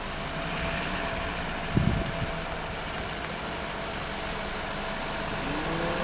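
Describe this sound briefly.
A motor vehicle's engine runs steadily under wind noise on the microphone.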